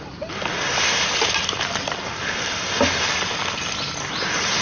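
Straw broom sweeping dry leaves and twigs across bare dirt: repeated scratchy swishes starting about half a second in, with a couple of sharper clicks among them.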